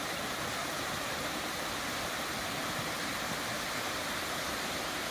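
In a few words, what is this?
waterfall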